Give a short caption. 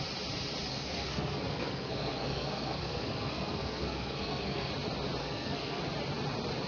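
Rotary PVC shoe injection moulding machine running: a steady mechanical hum under a continuous hiss.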